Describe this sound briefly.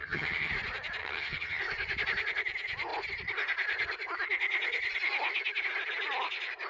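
A dense chorus of many frogs calling at once, their overlapping croaks and trills running on without a break.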